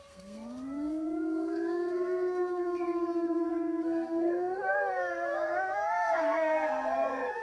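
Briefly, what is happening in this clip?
Wolf pack howling in chorus.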